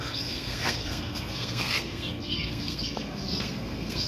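Small birds chirping: many short, high chirps over a faint outdoor background.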